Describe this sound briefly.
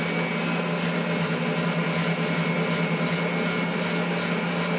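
Red tilt-head stand mixer's electric motor running steadily, mixing key lime pie filling.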